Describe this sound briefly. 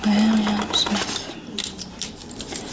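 Pencil scratching and paper shuffling.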